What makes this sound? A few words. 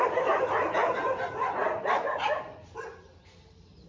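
dog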